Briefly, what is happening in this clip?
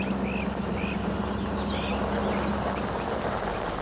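Ford Super Duty pickup truck driving slowly onto a gravel lot.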